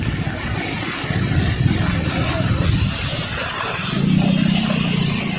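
Vehicle engine running on a flooded street over a steady hiss of heavy rain and water. The engine's low hum grows loudest about four seconds in.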